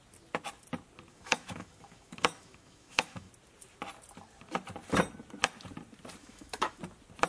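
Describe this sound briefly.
Meat cleaver chopping through a pig's head on a wooden chopping block.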